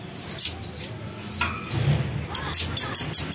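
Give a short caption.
Velvet-fronted nuthatch calling.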